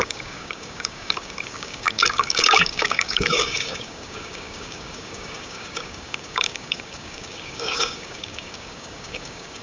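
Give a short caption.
Sea water splashing and lapping against a camera held at the waterline, in irregular bursts.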